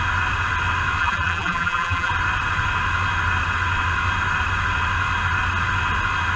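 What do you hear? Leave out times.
Steady hiss with a low hum beneath it. The hiss holds level throughout, with no rhythm or separate events.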